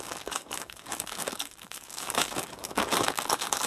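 Clear plastic bag crinkling and rustling with an irregular crackle as hands squeeze and shift the small bagged packets of diamond-painting drills inside it.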